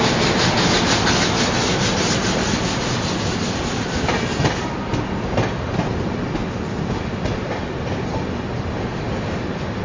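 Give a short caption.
Passenger train coaches rolling slowly through a station: a steady rumble of wheels on rail with irregular sharp clacks over rail joints and points.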